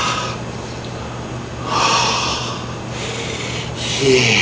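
A man's breathy sighs, three of them about two seconds apart, the last ending in a short falling voiced moan.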